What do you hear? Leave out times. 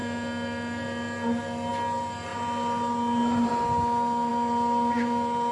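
Steady electric machine hum with a high whine of several fixed pitches layered together, from a motor running in a metal workshop.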